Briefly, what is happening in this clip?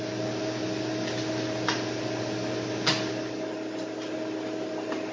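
Microwave oven running with a steady hum.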